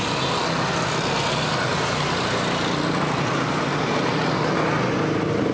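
Road traffic: a steady rush of noise with the hum of vehicle engines running close by, and a second, higher engine hum joining about three seconds in.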